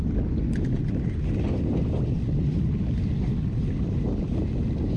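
Wind buffeting the microphone on a boat at sea: a steady low rumble with water lapping under it, and a few faint ticks about a second in.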